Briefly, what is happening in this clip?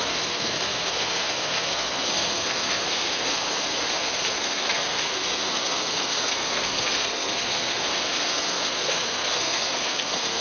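Heavy rain from a summer squall, falling as a steady, even hiss, with a few louder single drop hits standing out now and then.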